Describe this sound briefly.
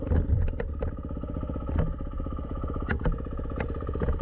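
Dirt bike engine running steadily while being ridden.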